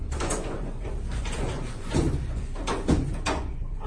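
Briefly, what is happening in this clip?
Plastic clicks and knocks from the front panel of a wall-mounted split air conditioner being lifted and handled, over a steady low hum.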